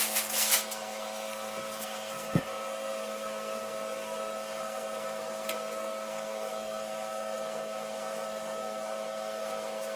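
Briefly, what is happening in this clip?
Scraping and rustling of powder laundry detergent being handled in plastic scoops.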